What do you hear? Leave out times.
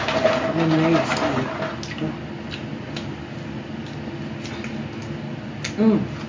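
Sipping a drink through a straw.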